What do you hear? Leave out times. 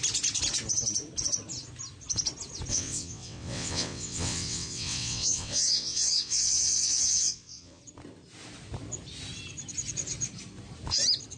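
Sogon sunbird singing.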